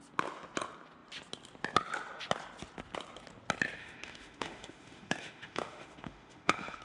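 Pickleball rally: paddles striking the plastic ball in a quick back-and-forth of sharp pops, about one every half second to second, some with a short ringing tone.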